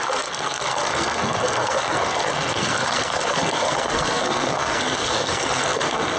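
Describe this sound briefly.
Water rushing and splashing right around a camera sled skimming the surface.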